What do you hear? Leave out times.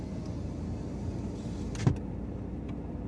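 Car engine running slowly, a steady low hum heard from inside the cabin.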